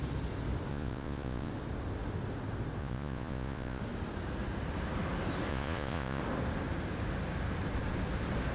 R. Dr. Almeida Lima - Brás, São Paulo - SP, 03164-000, Brasil - captação de campo aps